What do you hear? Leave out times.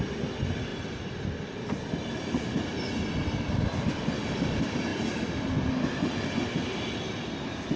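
RegioJet passenger coaches rolling past close by, their wheels knocking irregularly over the track under a steady rumble.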